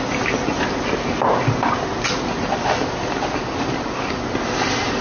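A few light clicks and taps of a plastic food container being handled as sushi slices are set into it, the sharpest click about one and a half seconds in.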